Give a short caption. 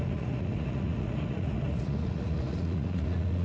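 Steady drone of an aircraft's engines heard from inside the cabin in flight: a deep rumble with a few faint steady tones above it, cutting in abruptly a moment in.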